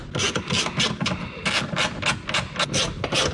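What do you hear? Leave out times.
Hand ratchet clicking in quick runs as small fasteners are backed out by hand, with brief pauses between runs.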